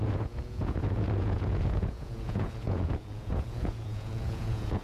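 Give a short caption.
Motors and propellers of a 787 mm X8 coaxial multirotor drone whining steadily in flight, the pitch wavering as the motors change speed.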